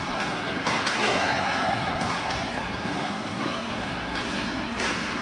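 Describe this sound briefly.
Ice hockey game sound in an arena: a few sharp knocks of sticks and puck over a steady hum and distant crowd voices.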